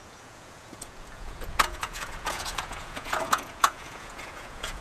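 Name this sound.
folding table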